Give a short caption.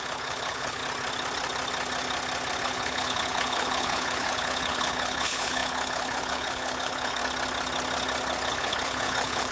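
Mack R-Model truck's diesel engine idling steadily, heard through the open hood.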